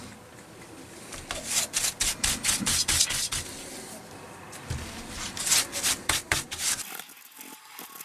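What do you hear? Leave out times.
Cotton swab scrubbing old thermal paste off a laptop motherboard chip.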